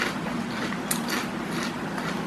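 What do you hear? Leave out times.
Crisp Lay's seaweed-flavour potato chips crunching as they are bitten and chewed, a run of irregular sharp crackles.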